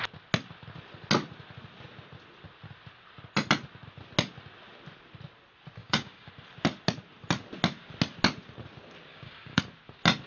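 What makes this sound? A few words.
gunfire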